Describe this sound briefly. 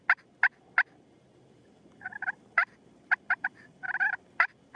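Hand-cupped mouth turkey call giving a long series of short hen-turkey yelps. A few scattered notes and short groups come first.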